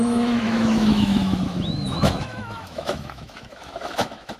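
A car's engine at high revs, its pitch falling as it speeds away, then a brief screech and several sharp bangs, the loudest about two seconds in: a car crashing.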